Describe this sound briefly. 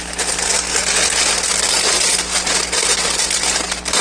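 Thin printed wrapping paper crinkling as hands handle it and peel the paper sticker sealing it, with a few sharper crackles along the way.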